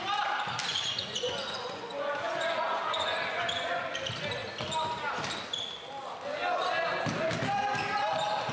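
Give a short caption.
Floorball game sounds in a large sports hall: players and spectators calling out, their voices echoing, with frequent sharp clacks of sticks and the plastic ball.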